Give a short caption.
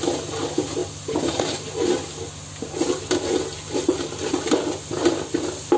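Wheat flour being roasted in oil in an aluminium pot, stirred and scraped with a wooden spoon in repeated strokes.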